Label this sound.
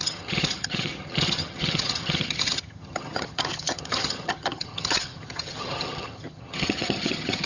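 airsoft gun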